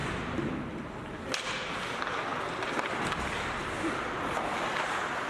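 Ice hockey play on the rink: skates scraping the ice, with one sharp crack about a second in and a few lighter clicks after.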